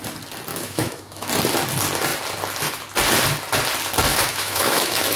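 Packaging crinkling and rustling as it is handled, on and off in uneven spells.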